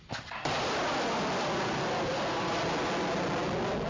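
Missile launch from a Bastion-P coastal launcher, an Onyx anti-ship cruise missile leaving its tube on its solid-fuel booster. The launch comes in suddenly about half a second in, then the booster's rushing noise holds steady.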